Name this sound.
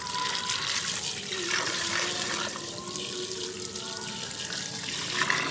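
pouring water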